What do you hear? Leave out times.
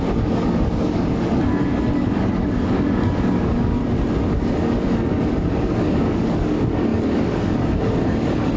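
Outboard motors of a motorboat running at speed over rushing wind and water.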